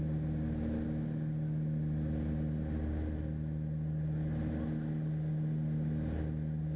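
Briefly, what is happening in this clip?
Twin propeller engines of a Britten-Norman BN2 Islander heard from inside the cabin in cruise: a loud, steady drone with a slow, regular waxing and waning throb.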